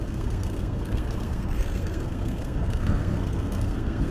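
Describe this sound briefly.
Steady low rumble of a bicycle being ridden, wind and rolling noise on the microphone, with scattered small clicks and rattles.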